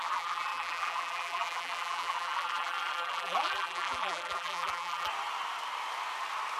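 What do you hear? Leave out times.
Studio audience applauding and cheering steadily, with whoops and shouts over the clapping.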